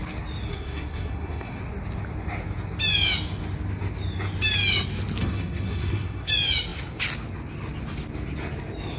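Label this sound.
bird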